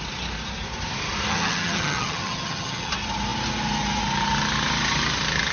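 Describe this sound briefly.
Engines of slow-moving traffic heard from inside a car's cabin.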